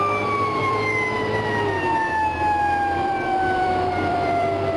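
Fire engine's siren heard from inside the cab, its pitch falling in one long slow glide as it winds down, over the truck's engine running.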